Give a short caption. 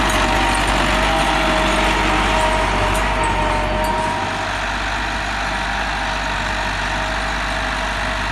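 Massey Ferguson 385 tractor's four-cylinder diesel engine running steadily under load while pulling a tine cultivator through the soil.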